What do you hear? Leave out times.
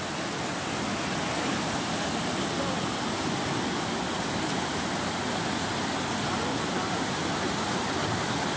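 Floodwater released from a reservoir's gates rushing in white rapids over a washed-out road: a loud, steady rush of churning water.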